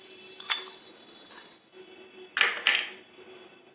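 A few sharp clinks and taps of kitchenware, a whisk, spoon and bowls, with single taps early and a louder quick cluster about two and a half seconds in.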